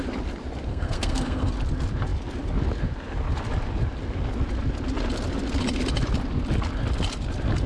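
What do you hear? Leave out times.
Mountain bike riding down a dirt singletrack: steady wind buffeting the microphone, with tyres rolling over dirt and the bike rattling and clicking over roots and rocks.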